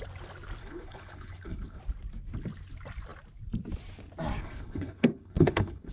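Low steady rumble of wind and water around a fishing kayak while a hooked fish is pumped and reeled in. From about four seconds in comes a quick run of sharp knocks and splashes as the fish is brought up beside the kayak.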